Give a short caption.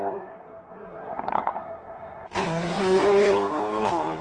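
Mercedes-AMG A35's M260 2.0-litre turbocharged four-cylinder, breathing through a Stone Exhaust valved cat-back, pulling hard with the revs climbing and dropping sharply at each upshift. Between the pulls the revs fall off, with a few sharp pops from the exhaust.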